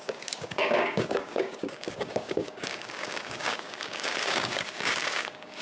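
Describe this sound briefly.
Newspaper wrapping being crumpled and rustled in bursts as cutters are unwrapped from cardboard boxes, with scattered clicks and a faint steady hum in the pauses.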